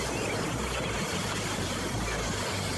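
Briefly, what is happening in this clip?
Choppy surf breaking and washing up the shore, with wind buffeting the microphone as a steady low rumble.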